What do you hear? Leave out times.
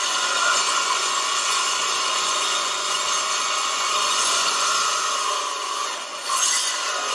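Milwaukee M18 Fuel 2982-20 8-inch metal-cutting circular saw running under load, its carbide blade cutting continuously through 3/8-inch steel plate.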